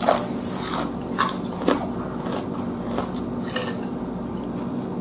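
Close-up chewing of a ridged potato chip, with several sharp crisp crunches in the first two seconds, then fading to quiet chewing.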